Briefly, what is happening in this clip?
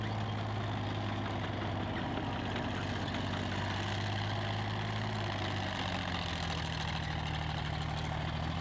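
Tiger II tank's Maybach HL 230 V-12 petrol engine running as the tank drives, its pitch dropping and climbing again several times as the revs change.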